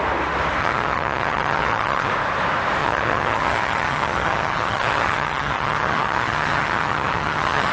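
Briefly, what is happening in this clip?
Jet airliner engines running steadily as the plane comes in to land on the runway.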